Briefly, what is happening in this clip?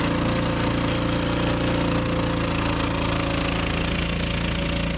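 Small outboard mud motor on a boat running steadily under way, with water wash.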